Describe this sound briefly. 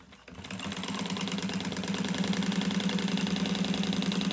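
Juki industrial sewing machine stitching webbing onto sail cloth.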